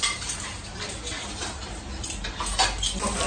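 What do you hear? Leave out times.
Restaurant dining-room background.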